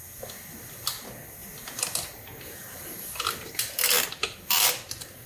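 Nylon cable tie being worked through a radiator guard mount. Scattered faint clicks, then two short ratcheting zips about four and five seconds in as the tie's teeth pass through its head.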